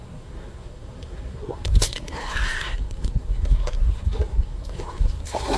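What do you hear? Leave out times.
Wind buffeting the microphone as a steady low rumble.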